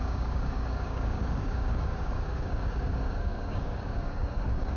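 Strong wind buffeting the microphone of a rider on a moving BMW G310GS motorcycle, a loud steady rumble, with the bike's single-cylinder engine running beneath it.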